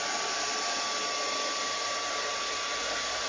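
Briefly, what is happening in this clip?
Handheld hair dryer running steadily.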